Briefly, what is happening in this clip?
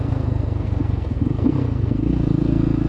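Yamaha Raptor 700R ATV's single-cylinder four-stroke engine heard from on board as it is ridden, revving up and down with its pitch rising and falling repeatedly.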